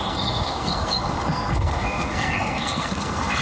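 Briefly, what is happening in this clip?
Airedale terrier puppy at play with a stuffed teddy.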